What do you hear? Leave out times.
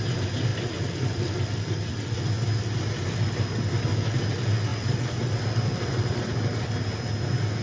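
Industrial plastic shredder running steadily while its cutter shafts chew through nylon fishing net: a constant low drone with a faint steady high whine over it.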